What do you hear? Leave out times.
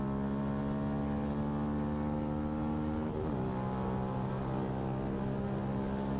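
Small motorcycle's engine running under acceleration.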